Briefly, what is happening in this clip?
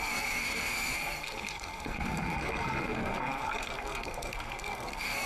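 Scuba diver breathing through a regulator underwater.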